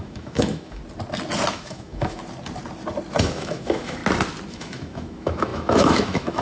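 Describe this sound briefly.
Cardboard trading-card blaster box being cut open and its wrapped packs pulled out: a run of short scrapes, rustles and crinkles.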